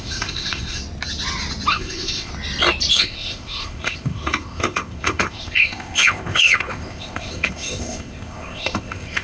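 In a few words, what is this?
crow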